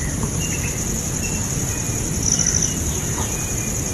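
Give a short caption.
Insects trilling steadily and high-pitched.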